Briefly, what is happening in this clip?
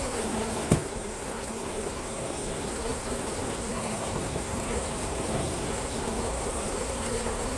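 Rushing water of a small rocky stream, a steady even hiss.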